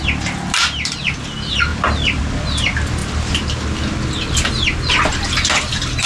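Chickens calling in many short, falling chirps, with several sharp cracks and knocks of firewood being handled.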